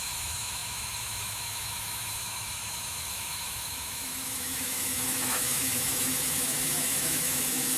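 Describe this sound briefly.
Exmoor-built 0-4-2T 15-inch-gauge steam locomotive standing with steam hissing steadily.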